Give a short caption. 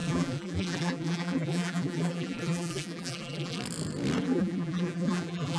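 Racing ATV (quad) engine noise on a motocross track, revving up and falling off again and again as the throttle is worked.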